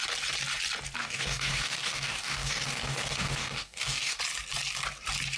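Wire whisk beating pancake batter in a plastic bowl: a rapid run of scraping, clicking strokes as the wires hit the bowl, with a short break about three and a half seconds in.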